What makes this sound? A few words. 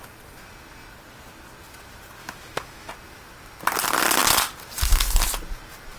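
card shuffling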